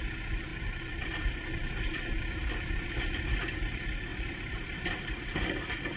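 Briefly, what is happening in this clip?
Diesel engine of an automated side-loading garbage truck running, with scattered clunks and knocks as its arm handles the curbside carts.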